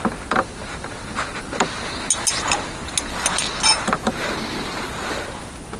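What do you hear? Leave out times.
Hands working on battery and winch wiring: scattered small metal clicks and taps with rustling between them.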